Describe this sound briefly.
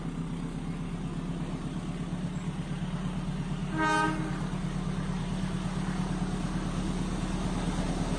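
Indonesian diesel-electric locomotive approaching with a passenger train.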